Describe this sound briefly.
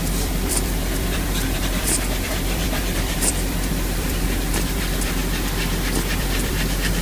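Five-week-old Keeshond puppy suckling milk from a baby bottle, with quick breathing and scattered small sucking clicks at irregular spacing, over a steady low hum.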